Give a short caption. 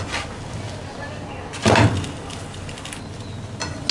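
Spatula clacking and scraping against a nonstick frying pan as egg-coated bread slices are flipped and pressed down: about six sharp knocks spread out.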